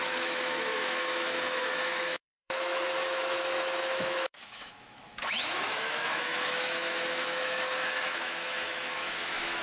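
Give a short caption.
Dyson upright vacuum cleaner switched on: its motor spins up with a quick rising whine and runs steadily.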